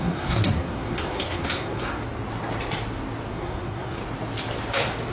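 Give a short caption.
Scattered light clicks and taps of a computer mouse and keyboard being worked.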